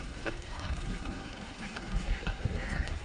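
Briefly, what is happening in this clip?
Ride noise from a camera mounted on a moving e-mountain bike.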